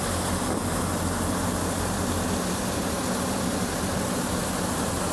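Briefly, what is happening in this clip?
A ferry's engine running with a steady low drone and a hiss of noise over it.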